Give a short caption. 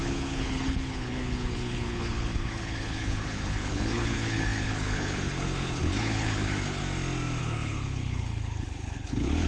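Lexmoto Assault 125's single-cylinder four-stroke engine running under way, its revs dipping and picking up again at gear changes.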